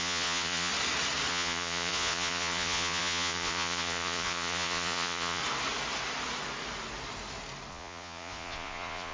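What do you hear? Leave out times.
Jeep Wrangler driving through water over a flooded road, heard from inside the cab: the engine runs under a steady rush of water spray from the tyres.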